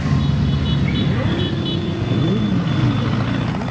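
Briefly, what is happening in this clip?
A procession of motorcycles riding past one after another, engines rising and falling as each goes by, giving way to a stream of motor scooters.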